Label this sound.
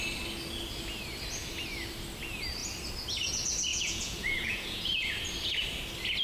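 birds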